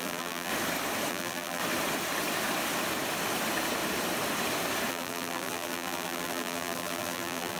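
Steady, even rush of flowing water in the fish pool.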